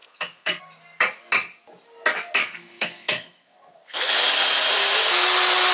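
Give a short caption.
A run of about eight sharp taps.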